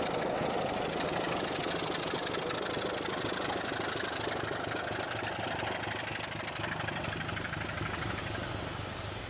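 BR Class 25 diesel locomotive's Sulzer six-cylinder engine running steadily with an even beat as the loco passes and draws away, fading gradually over the last few seconds.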